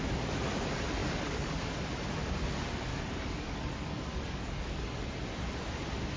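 Steady rush of wind across the microphone on the open deck of a ship under way at sea, with rumbling low-end buffeting.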